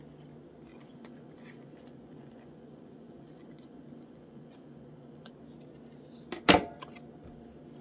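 Scissors snipping through thin paper leaf cut-outs, faint and sparse, with one sharp knock about six seconds in that is the loudest sound.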